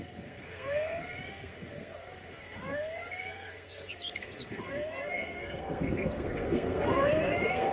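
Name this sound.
railway track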